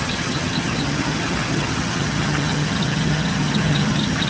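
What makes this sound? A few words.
animal call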